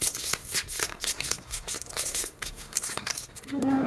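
Poker chips clicking and clinking on a table in a quick, irregular run of small sharp clicks.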